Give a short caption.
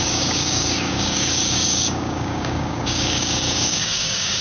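Airbrush spraying paint with a steady hiss, its air stream also shaping a tuft of cotton wool into loose smoke.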